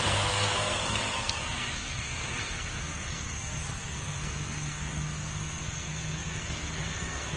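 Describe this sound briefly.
Diesel locomotive engine running loud with a deep rumble.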